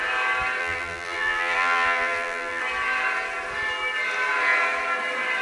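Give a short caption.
Church bells ringing on without a break, many bell tones hanging over one another in one steady, ringing sound.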